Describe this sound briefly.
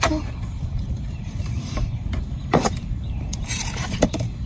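Small plastic toy pieces clicking as they are handled and pressed together.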